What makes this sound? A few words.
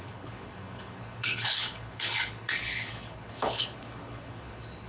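wok spatula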